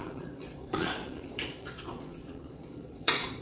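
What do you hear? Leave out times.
Mouth sounds of people eating fufu and egusi soup: irregular wet clicks, smacks and squishes of chewing, some sharper than others.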